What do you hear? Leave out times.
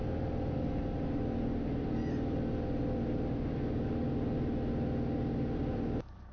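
Tractor engine and round baler running steadily at work, heard from inside the tractor cab.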